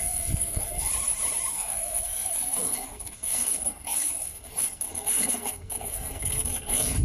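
RC rock crawler with a newly fitted brushless motor, driving and climbing over sandy dirt. Its motor and gears whine, rising and falling in pitch with the throttle, over scrabbling tyres and scattered crunches.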